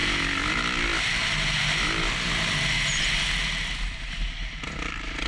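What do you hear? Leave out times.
Dirt bike engine ridden hard around a motocross track.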